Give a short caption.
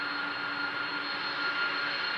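Boeing 747-400's four jet engines running at low taxi power: a steady rushing whine with a high, thin tone over it, growing slightly louder as the jet turns.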